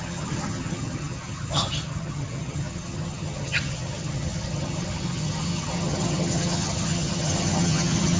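Steady high-pitched insect drone throughout, with two brief high chirps about one and a half and three and a half seconds in. A low hum swells in the last few seconds.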